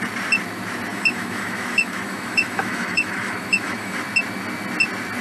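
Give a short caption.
Ghost box app running.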